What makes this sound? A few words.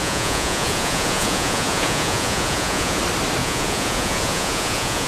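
wind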